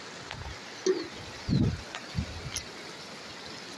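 A river rushing steadily over rocks, with a few sharp knocks and low thumps as a cast net and a plastic bucket are handled at the water's edge, the loudest thump nearly two seconds in. There are brief voice sounds at the start and about a second in.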